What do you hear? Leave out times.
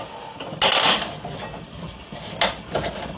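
Irregular clicks, taps and small knocks from handling a scroll saw that is not running: the workpiece shifting on the metal table and the blade clamp being worked, as when threading the blade through a drilled hole for an inside cut.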